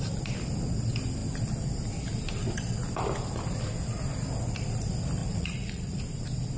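Small clicks and taps of people eating with their hands from plastic bowls, two sharper clicks standing out, over a steady high insect chirring.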